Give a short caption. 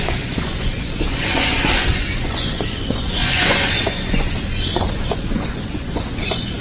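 Park ambience: birds chirping in short calls over a steady high-pitched insect drone, with footsteps walking along a path.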